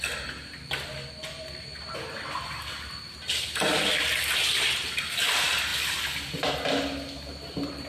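A rushing, water-like noise, like a toilet flushing, that rises sharply about three and a half seconds in, swells again a couple of seconds later and fades after about three seconds. A faint steady high whine runs underneath.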